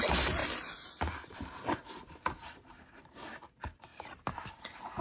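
Fingertip rubbing and tapping on the glossy cardboard page of a board book, making soft scrapes and small clicks. A brief loud rushing hiss comes just after the start and fades within a second.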